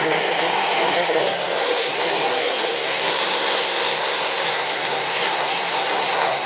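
Two-stroke chainsaw running at full throttle as it cuts into a large log, its pitch wavering slightly as the chain bites into the wood. It fades out near the end.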